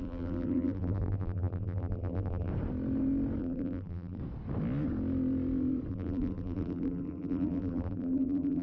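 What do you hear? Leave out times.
Husqvarna dirt bike engine heard from the rider's helmet, its note surging under throttle and easing off again and again, with short lulls between the surges, over a constant rush of wind and trail noise.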